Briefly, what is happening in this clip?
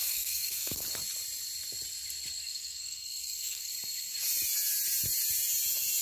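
Footsteps crunching and rustling through dry bamboo leaf litter.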